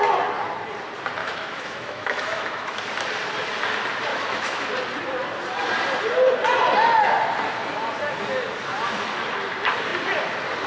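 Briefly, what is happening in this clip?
Ice hockey arena during play: indistinct voices and shouts echoing in the rink.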